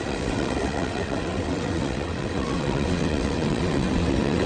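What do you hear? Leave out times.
A CSX freight train's diesel locomotive horn sounds in two long blasts.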